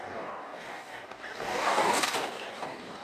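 Electric RC car motor whining, its pitch rising and falling as the car is throttled over the dirt, with a louder surge of motor and tyre noise about two seconds in; the sound cuts off suddenly near the end.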